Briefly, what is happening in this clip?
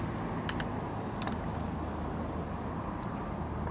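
Insects chirring steadily in a grassy field over a low steady hum like a vehicle engine running, with a few sharp clicks scattered through.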